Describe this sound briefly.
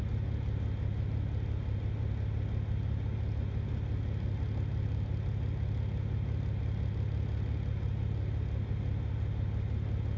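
Semi truck's diesel engine idling steadily, a constant low hum heard from inside the cab.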